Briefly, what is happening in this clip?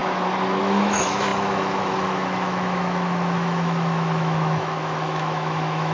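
Nissan Skyline R34 GT-T's turbocharged RB25DET NEO straight-six heard from inside the cabin while driving, its note rising under acceleration and dropping back several times.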